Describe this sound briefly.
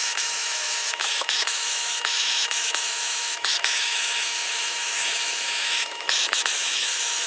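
Hand-held gas torch burning with a steady hiss as its flame scorches a wooden axe handle, charring it to harden and darken the wood. The hiss has brief dips now and then.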